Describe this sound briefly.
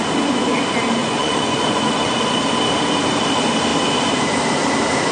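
E2 series Shinkansen train pulling out of the platform and picking up speed: a steady, loud rush of wheels and running noise as the cars pass.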